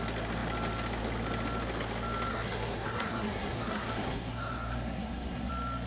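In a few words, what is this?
excavator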